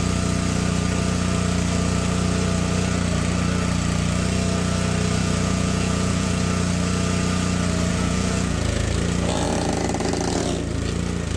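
Gasoline engine of a Gravely 22-ton log splitter running at a steady pitch. About eight seconds in, its note drops and wavers, and a few sharp clicks follow near the end.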